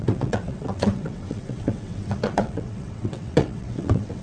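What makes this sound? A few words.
rolling pin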